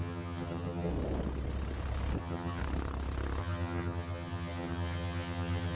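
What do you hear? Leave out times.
Zenith CH200's piston engine and propeller running steadily at taxi power, a loud low drone.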